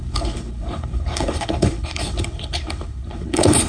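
Packs of trading cards being pulled out of a cardboard display box: light scattered taps and rustles, with one louder knock about three and a half seconds in.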